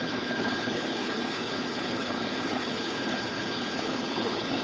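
Steady in-cabin roar of a jet airliner's turbofan engines and rushing airflow during the descent to land, with a thin steady whine over it that fades out near the end.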